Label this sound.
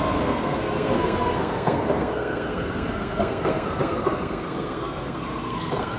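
subway train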